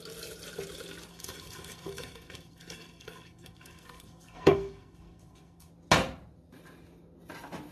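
Hot bacon grease trickling from a skillet into an empty metal cookie tin, followed by two sharp metal clinks about a second and a half apart.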